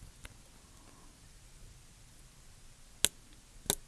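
Hook pick working the pin stack of a brass euro-profile cylinder lock (K1 Locks Unkle Billy) during single-pin picking: sharp metallic clicks, one faint about half a second in, then two louder ones a little over half a second apart near the end.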